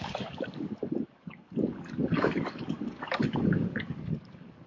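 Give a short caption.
A hooked fish splashing at the water's surface close to the boat, in irregular bursts of splashing.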